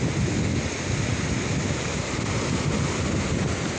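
Wind buffeting the microphone over the wash of small waves lapping at a shoreline, a steady hiss with rough, fluttering rumble underneath.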